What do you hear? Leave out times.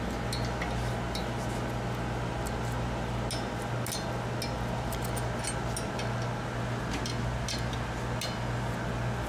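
Scattered light metallic clicks and clinks of a hex key working loose the screws on a cryocooler cold head's bellows flange, irregular.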